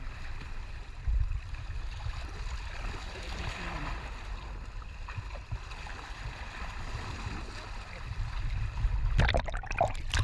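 Seawater sloshing and gurgling around a bluefin tuna held alongside a boat, then loud splashing and bubbling from about nine seconds in as the water washes over the microphone. The sound cuts off suddenly at the end.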